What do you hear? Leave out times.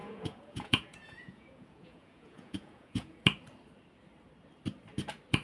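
Kitchen knife slicing a raw potato into thin chips by hand, each slice giving a crisp snap. There are about ten sharp snaps at uneven intervals, several coming in quick twos and threes.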